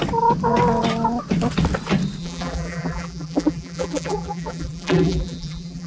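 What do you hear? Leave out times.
Chickens clucking.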